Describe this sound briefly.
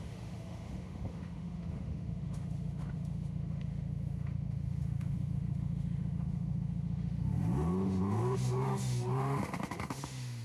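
Subaru Legacy GT-B's turbocharged flat-four engine, converted to a single twin-scroll turbo, running at a steady speed with occasional sharp cracks.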